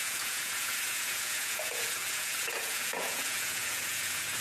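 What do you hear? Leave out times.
Chicken pieces and potato chunks sautéing in oil and margarine in a wok: a steady, gentle frying sizzle.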